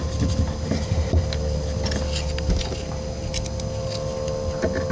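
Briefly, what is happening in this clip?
Screwdriver and hands working at a wall-mounted 220 V socket: scattered small clicks and knocks, with a few louder knocks, over a steady faint hum.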